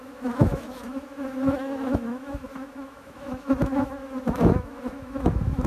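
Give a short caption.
Honeybees buzzing loudly around an opened hive: a steady, many-voiced hum of bees in flight. Frequent short bumps and knocks break through the hum.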